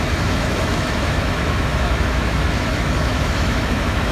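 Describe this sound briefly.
Lorry diesel engine running steadily to drive a Hiab crane's hydraulics.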